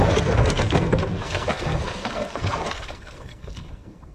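A carp shot with a bowfishing arrow thrashing and splashing at the water's surface as it is hauled in on the line. The splashing is loudest in the first second or so, then dies down.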